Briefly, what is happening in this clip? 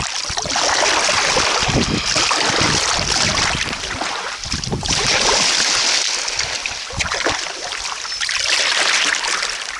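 Sea kayak being paddled through calm water and floating seaweed.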